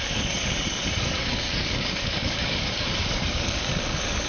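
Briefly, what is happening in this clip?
Audi A4 B8 TFSI petrol engine idling with its two electric radiator cooling fans spinning, a steady rush of air over the engine's hum. The newly fitted main fan is running normally alongside the smaller one.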